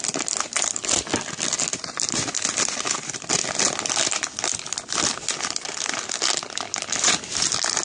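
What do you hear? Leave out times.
A thin plastic toy bag crinkling and crackling continuously as hands squeeze and work it open.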